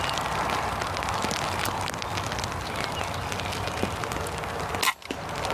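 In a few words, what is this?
air rifle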